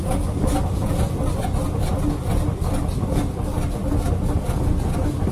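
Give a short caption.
Vintage stationary engine running steadily with a fast, even beat.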